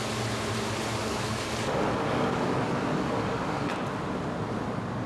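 Steady background noise with a low hum, and a single sharp click about three and a half seconds in.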